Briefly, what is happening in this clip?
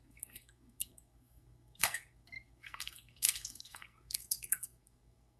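A hand swishing and squeezing thin raw potato slices in a bowl of water to rinse them: irregular small splashes, drips and wet squishes, scattered through the whole stretch.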